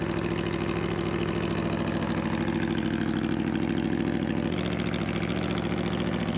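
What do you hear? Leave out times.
2014 Aprilia RSV4's V4 engine, fitted with a full aftermarket exhaust, idling steadily and loudly just after being started.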